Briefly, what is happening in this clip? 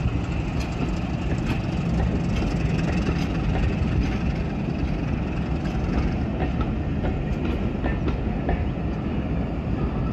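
Diesel-hauled train of passenger coaches pulling away, its wheels clicking over the rail joints as it rolls off; the rumble slowly fades.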